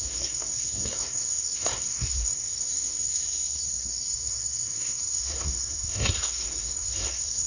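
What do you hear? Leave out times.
Steady high-pitched drone of insects, with footsteps through grass and undergrowth.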